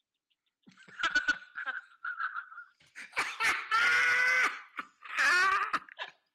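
Loud, high-pitched laughter in several bursts, the longest lasting about a second and a half.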